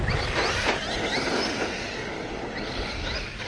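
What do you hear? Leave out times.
Arrma Kraton V4 6S RC monster truck driving on asphalt: its brushless electric motor whines and its tyres hiss on the road, rising and falling in several bursts of speed.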